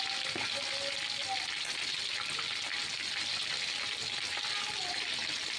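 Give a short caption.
Chicken drumsticks deep-frying in hot oil in an aluminium wok: a steady sizzling crackle.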